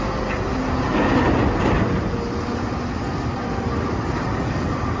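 Heavy diesel engine of a Caterpillar 992G wheel loader running under load as it tips a bucket of earth into a dump truck. A louder rush of noise comes about one and a half seconds in.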